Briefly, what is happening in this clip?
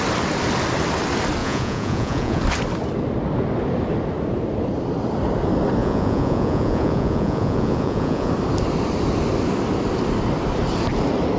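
Ocean surf breaking and washing up the beach in a continuous rushing wash that swells and ebbs, with wind buffeting the microphone.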